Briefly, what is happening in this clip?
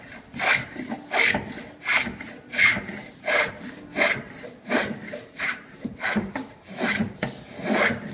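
Travisher shaving the hollow of a wooden chair seat, stroke after stroke. Each push slices off a curled shaving with a short scraping rasp.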